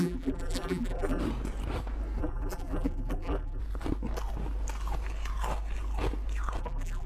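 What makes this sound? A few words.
ice crunching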